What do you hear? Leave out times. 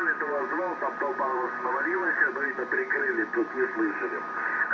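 A voice received over single-sideband shortwave radio and heard from the transceiver, thin and band-limited as SSB sounds.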